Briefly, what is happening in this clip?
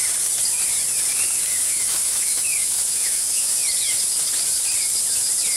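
Rainforest ambience.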